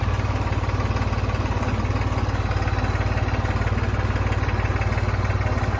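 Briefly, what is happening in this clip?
An engine idling steadily, a low even hum that holds one speed throughout.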